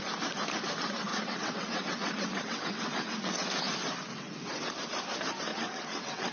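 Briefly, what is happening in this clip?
A hand tool rasping into woody serut stems or roots in quick, even back-and-forth strokes, with two short breaks.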